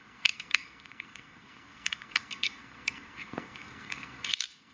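Scattered small plastic clicks and taps as a screwdriver works the screws out of an LED headlamp's plastic housing and the housing is handled, with a louder cluster of clicks about four and a half seconds in.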